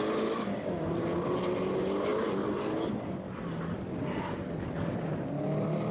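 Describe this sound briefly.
Mitsubishi Lancer Evo V rally car's turbocharged four-cylinder engine revving hard at full throttle, its pitch climbing and dropping back again and again through gear changes and corners. Tyres skid and squeal as the car slides through the turns.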